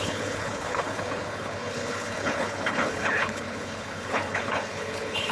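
Hitachi hydraulic excavator's engine running steadily with a low hum, with a few sharp cracks and clicks about two and a half and four and a half seconds in and brief high squeaks at the start and near the end.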